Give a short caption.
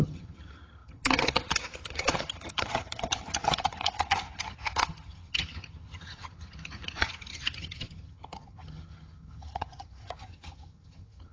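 Thin plastic water bottle crinkling and crackling as it is squeezed and handled.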